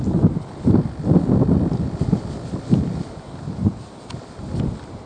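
Wind buffeting the microphone in irregular gusts, a low rumbling that swells and drops every fraction of a second.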